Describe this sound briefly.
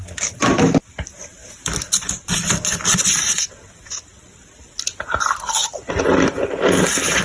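A clear plastic takeaway tub's lid being pried off.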